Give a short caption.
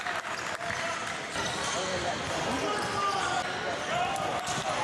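Live basketball game in a gym: a ball bouncing on the hardwood floor, short high sneaker squeaks, and indistinct calls from players and onlookers, all echoing in the large hall.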